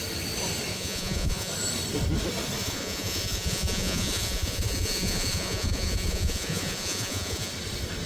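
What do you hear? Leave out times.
Freight train of hopper cars rolling past, its steel wheels squealing in several high steady tones.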